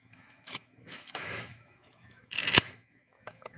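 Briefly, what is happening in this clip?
Pieces of firewood knocking and scraping as a small wood fire is tended.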